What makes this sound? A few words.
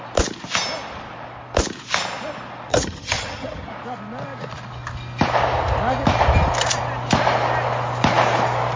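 rifle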